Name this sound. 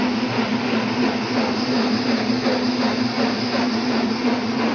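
blender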